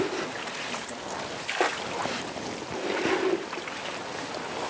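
Floodwater sloshing and splashing around a small wooden boat as it is boarded and pushed off, with wind on the microphone. A short knock or splash comes a little under two seconds in.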